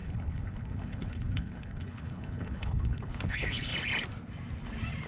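Wind buffeting the microphone and water lapping against a kayak hull, with light clicks throughout and a brief hiss about three and a half seconds in.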